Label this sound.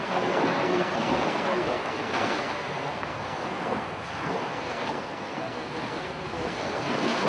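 water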